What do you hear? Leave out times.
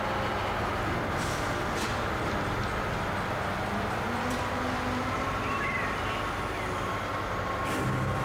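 Steady low rumble of heavy road vehicles.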